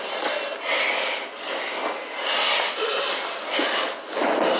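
Noisy breaths and sniffs right against the microphone, coming in rushes about once a second, with a sharper, louder knock near the end.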